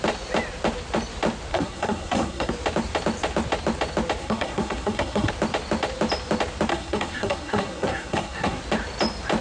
Soundscapes > Nature
Roof drip morning ambience synchronized 07/04/2022
Roof drip morning ambience synchronized
field-recordings, water-drops, Sounds-drip